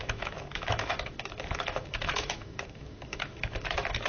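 Typing on a computer keyboard: irregular runs of quick key clicks, with a brief pause about two-thirds of the way through.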